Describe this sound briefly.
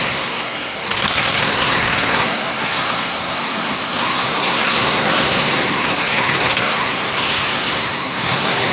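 Several small go-kart engines running, rising and falling in loudness.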